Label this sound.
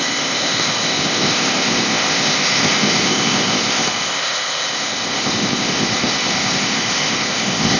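tool post grinder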